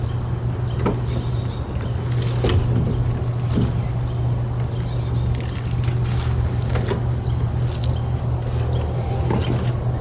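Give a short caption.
A small wooden train car on pneumatic wagon wheels being handled and pulled by hand over grass and dry leaves: scattered knocks and clicks.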